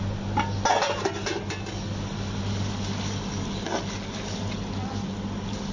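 Metal spoon stirring and scraping cooked chicken keema in a metal pot, with a cluster of sharp scrapes and clinks about half a second in, over a steady hiss and low hum.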